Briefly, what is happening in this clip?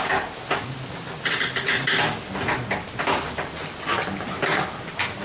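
Irregular clicks, taps and short scrapes of hands working inside a PC case during assembly, parts and cables knocking against the case, about a dozen sharp clicks.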